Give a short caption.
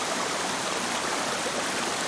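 Small waterfall on a rocky stream.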